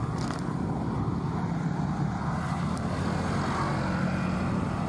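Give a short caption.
Steady city traffic noise heard from a moving bike.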